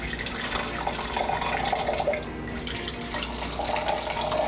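Red wine poured from a bottle into two wine glasses in turn: two pours of liquid splashing and filling the glass, the second one longer.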